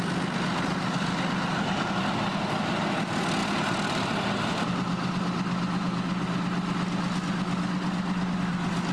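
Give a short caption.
Leopard 2 main battle tank's MTU V12 diesel engine running at low revs as the tank creeps along railway flatcars.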